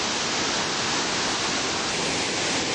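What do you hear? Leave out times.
Spokane River whitewater rapids near flood stage, rushing water making a loud, steady, even roar.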